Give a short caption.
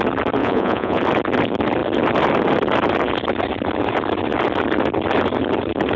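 Bajaj Pulsar 220 motorcycle's single-cylinder engine running, buried in heavy wind noise on the microphone.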